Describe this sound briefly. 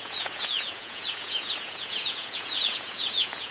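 A large crowd of chicks peeping together: a dense, continuous chorus of high, short, falling peeps.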